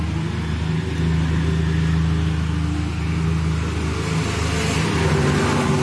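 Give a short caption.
Car engines running at a race-track start: a steady idle underneath, with an engine being revved up and down over it.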